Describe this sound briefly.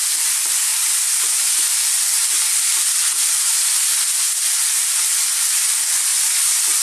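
Chicken strips and thin-cut carrots sizzling steadily in a wok over high heat, while a wooden spatula stirs and turns them with soft, irregular scrapes and knocks against the pan.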